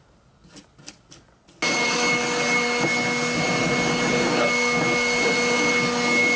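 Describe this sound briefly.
Light clicks and knocks of plastic parts being handled.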